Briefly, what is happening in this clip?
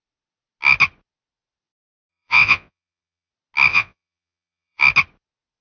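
Frog croaking.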